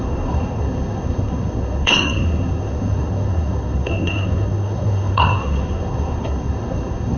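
Drinking glasses clinking as they are set down and stacked on one another, each clink ringing briefly. Two clear clinks come about two and five and a half seconds in, with a few lighter taps between.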